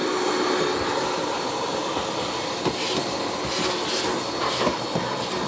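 JPT KVC60 industrial wet-and-dry vacuum cleaner running on one of its two motors, sucking through its brush nozzle as it is worked over car floor carpet. It is a steady rush of air with a steady hum and a thin high whine.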